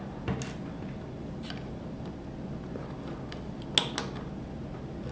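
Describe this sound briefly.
LEGO bricks clicking as small plastic pieces are pressed and snapped onto a model car: a handful of separate sharp clicks.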